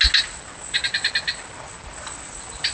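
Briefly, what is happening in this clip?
Wild animals calling by a pond.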